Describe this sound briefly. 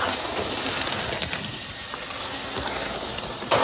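Vintage 1950s Varney model steam locomotive with a seven-pole motor running along layout track.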